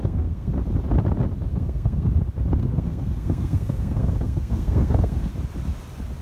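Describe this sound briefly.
Gale-force wind buffeting the microphone, over the rush of breaking seas around a sailboat's stern.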